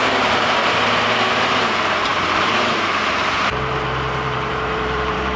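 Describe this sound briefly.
Dresser wheel loader's diesel engine running as the machine drives along, its pitch rising and falling.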